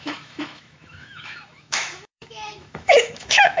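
A few soft taps in a quiet room, with a faint muffled voice in between; close-up talking starts near the end.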